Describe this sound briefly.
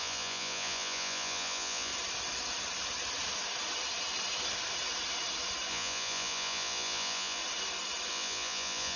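Steam locomotive blowing off steam in a loud, steady hiss.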